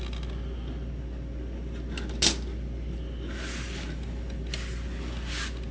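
Hands handling a plastic Transformers Astrotrain action figure as its gun is fitted into its hand, with one sharp plastic click about two seconds in, then soft rubbing of fingers on plastic.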